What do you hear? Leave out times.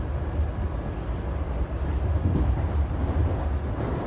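R68A subway car running along the track, heard from inside the car: a steady rumble of wheels on rail with some clatter.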